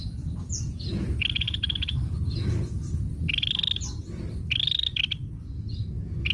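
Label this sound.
songbird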